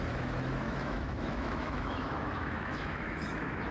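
Steady, loud rushing of wind buffeting the microphone as it moves along the street.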